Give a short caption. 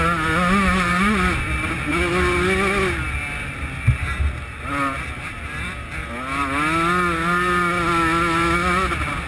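125cc two-stroke motocross bike engine at racing speed, its pitch climbing hard and dropping off again and again as the rider works the throttle through the gears.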